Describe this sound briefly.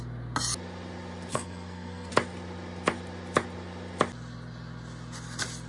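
Chef's knife chopping carrot on a wooden cutting board: quick light taps of the blade on the board.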